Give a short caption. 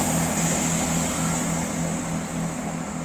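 A Class 165 diesel multiple unit pulling away from the platform and running past, its diesel engine drone building steadily.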